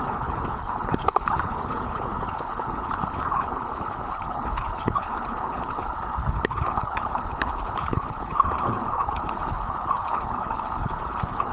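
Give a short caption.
Underwater noise picked up by a waterproof camera below the surface: a steady muffled water rush with irregular low thumps and scattered faint clicks.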